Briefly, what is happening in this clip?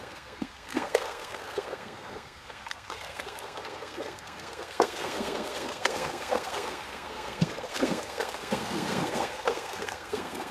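Moving water splashing and gurgling, with irregular small splashes and plops over a steady watery rush.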